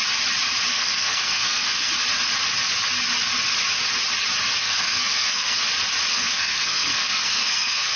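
Soaked chickpeas frying in oil in a wok on a gas stove: a steady sizzling hiss.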